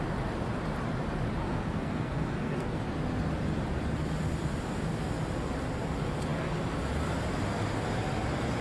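City street traffic noise: a steady wash of passing cars at an intersection.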